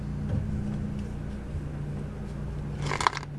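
A steady low hum from a running engine, with a short sharp noise about three seconds in.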